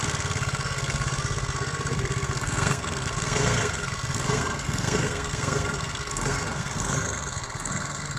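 Vespa VXL 125's single-cylinder four-stroke air-cooled 125 cc engine running at idle on the stand, just after starting. From about two and a half seconds in, the throttle is blipped several times, so the engine pitch rises and falls.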